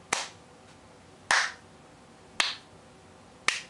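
Four sharp single hand claps at a slow, even beat about a second apart, each with a short room echo.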